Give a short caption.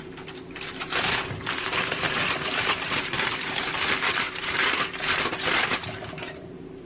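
Tomato sauce sizzling in a nonstick skillet as spaghetti is tossed in it.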